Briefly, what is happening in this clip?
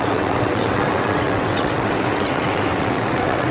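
Outdoor background noise during a moment of silence.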